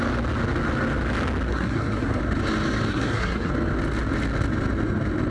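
Front-wheel-drive sport compact race car's engine running at racing speed, heard onboard the car over heavy wind and road rumble. Near the end the engine settles to a steady pitch.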